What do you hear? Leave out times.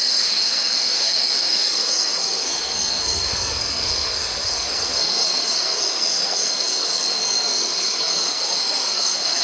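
Crickets and other insects trilling in a steady high-pitched chorus with a fast pulse, broken by a few sharp clicks.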